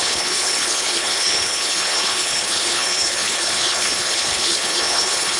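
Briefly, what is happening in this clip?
Large electric angle grinder running under load, its disc grinding the steel edge of a lawn mower blade to sharpen it. The motor hum wavers slightly as the pressure on the blade changes.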